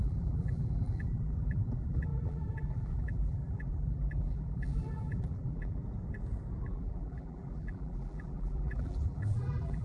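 Low road and tyre rumble inside the cabin of a moving Tesla electric car, with the turn-signal indicator ticking steadily about three times a second.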